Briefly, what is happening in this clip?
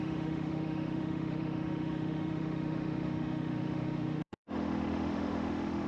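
Motorcycle engine running steadily under load while climbing a mountain road, its pitch holding level.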